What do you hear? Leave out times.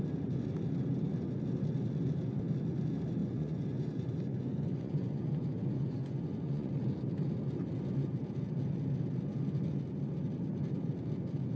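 Airliner cabin noise on the approach to landing: the steady rumble of the engines and rushing air heard from inside the cabin.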